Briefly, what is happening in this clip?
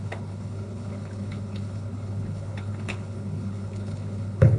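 Cooking utensils clinking and scraping against metal pots and a frying pan as pasta is tossed and pork is stirred, with scattered sharp knocks.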